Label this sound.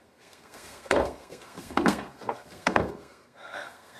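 knocks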